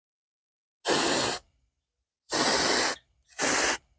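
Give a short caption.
Hand sprayer misting insecticide onto trees in short hissing bursts, one squeeze at a time.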